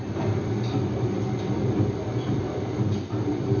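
Heavy military trucks carrying Pinaka rocket launchers, their engines rumbling steadily as they drive past. Heard through a TV speaker.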